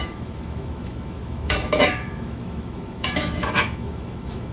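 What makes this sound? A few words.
tongs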